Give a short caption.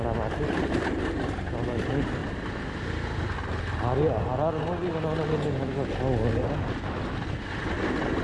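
Motorcycle engine running with a steady low rumble while riding a rough gravel road.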